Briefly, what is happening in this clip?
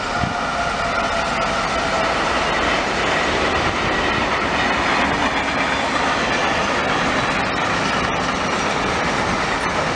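Freight train of sliding-wall covered wagons rolling past, a loud steady rumble of steel wheels on rail with clickety-clack and thin high wheel tones, some falling slightly.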